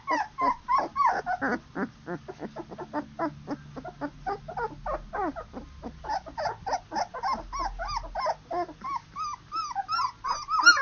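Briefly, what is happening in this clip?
A litter of young puppies calling.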